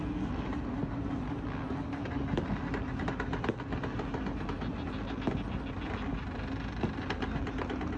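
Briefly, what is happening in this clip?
Fireworks going off in quick succession: many sharp bangs and crackles over a dense, continuous rumble, with a steady low hum underneath.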